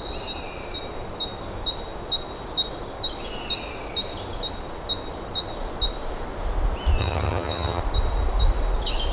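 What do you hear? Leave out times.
Forest birdsong: a small songbird repeats a high two-note phrase in a quick, even series, in long runs, with other birds calling now and then.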